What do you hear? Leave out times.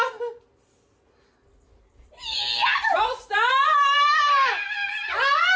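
A woman's high-pitched screams.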